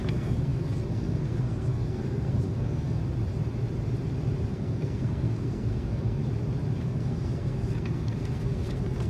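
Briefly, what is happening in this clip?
Cabin noise inside an Airbus A330-300 taxiing: a steady low rumble from its Rolls-Royce Trent 700 engines at taxi power and the aircraft rolling along the taxiway. A few faint clicks and knocks come through the cabin now and then.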